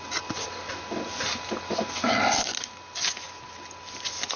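Clear plastic card sleeve and holder being handled: short, irregular crinkling and rustling with a few light clicks, the loudest stretch about two seconds in.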